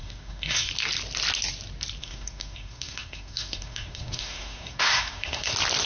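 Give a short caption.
Crunchy slime full of beads being squeezed and kneaded by hand, crackling and clicking in bursts with quieter pauses between squeezes.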